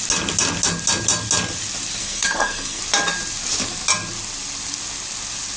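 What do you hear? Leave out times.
Slotted metal spatula scraping and clinking against a metal wok as vegetables stir-fry with a steady sizzle. The strokes come irregularly.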